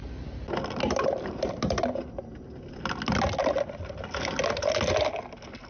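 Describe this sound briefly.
Rapid light clicks and taps in about five short bursts with brief pauses between.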